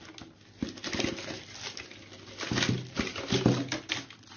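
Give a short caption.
Cellophane lollipop wrappers crinkling as the lollipops are handled and pulled out of clear plastic tubes. Two long stretches of rustling are broken by a few sharp clicks and knocks of the plastic tube and its cap.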